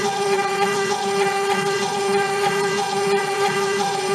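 CNC router spindle running with a small end mill carving the relief of a stamp into a plastic block. It makes a steady high whine over the hiss of cutting.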